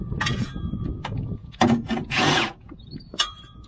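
Tools scraping and knocking on the underside of a van: a few short scrapes, the loudest a rasping scrape lasting about half a second around two and a half seconds in, then a sharp click.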